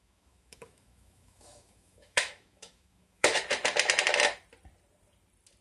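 Off-camera handling of a mealworm container: one sharp click, then about a second of fast rattling clicks, roughly ten a second.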